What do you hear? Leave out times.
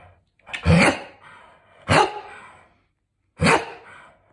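Elderly dog barking and yowling in short, irregular outbursts, a vocal protest at being kissed and cuddled.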